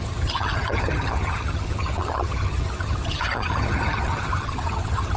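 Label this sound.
kayak paddle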